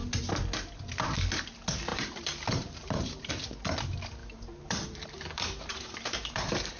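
Hammer striking a chisel to chip away stucco at the base of a window frame: sharp, irregular blows, roughly two a second, with clinks of metal and crumbling plaster.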